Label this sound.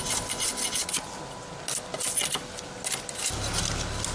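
hand tool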